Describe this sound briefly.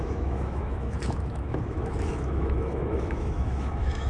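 Spinning reel being cranked against a hooked small striped bass, a steady rustling, scraping noise with a low rumble under it and a few small clicks.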